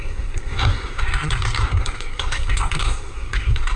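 Typing on a computer keyboard: an uneven run of quick key clicks.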